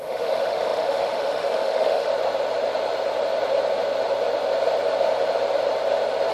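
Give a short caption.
Marpac Sleepmate fan-type white noise machine.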